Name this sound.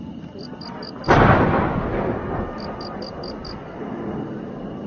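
firework shell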